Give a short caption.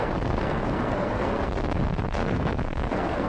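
Freight train of double-deck car-carrier wagons passing through at speed right beside the platform: a loud, steady rush of wheels on rail and moving air, with a few sharp clicks.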